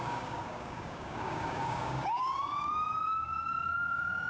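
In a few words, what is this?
fire truck siren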